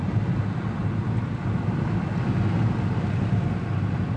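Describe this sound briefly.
Car driving along a country road, heard from inside the cabin: a steady, loud low rumble of engine and tyre noise.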